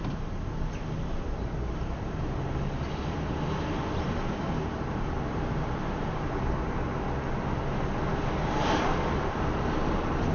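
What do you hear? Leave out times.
A car driving along a road, with a steady low rumble of engine and tyre noise.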